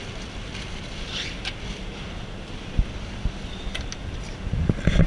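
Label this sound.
factory ambience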